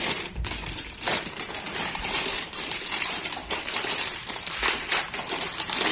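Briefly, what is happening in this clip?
Thin plastic packaging bag crinkling and rustling in dense, irregular crackles as hands grip it and pull at it to tear it open.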